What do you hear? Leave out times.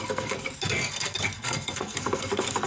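Hand balloon whisk beating egg, sugar and oil in a glass bowl.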